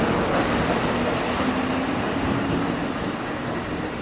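Electric train on the Kintetsu Nara Line running along the platform, its rumble fading steadily as it moves away, with a faint motor hum under the noise.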